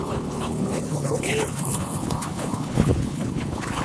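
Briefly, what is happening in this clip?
An engine droning steadily.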